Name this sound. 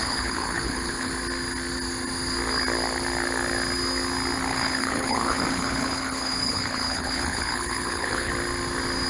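RC helicopter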